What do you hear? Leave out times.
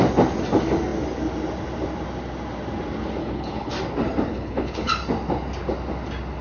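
Passenger train running, heard from inside the carriage: a steady rumble of the running gear, with the wheels clacking over rail joints again and again at uneven intervals.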